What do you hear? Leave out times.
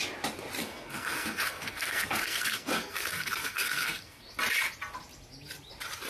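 Steel mason's trowel scraping and patting cement-sand mortar onto a concrete floor, with irregular metallic clinks and scrapes.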